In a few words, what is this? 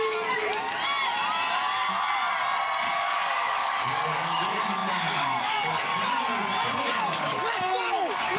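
crowd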